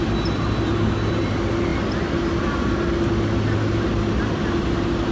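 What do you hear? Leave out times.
Steady hum of an ES2G Lastochka electric train standing at the platform with its doors open: a low drone under a higher held tone, with no change in pitch.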